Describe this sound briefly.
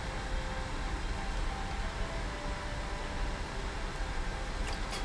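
Steady low rumble of a car engine idling with the cooling running, heard inside the cabin.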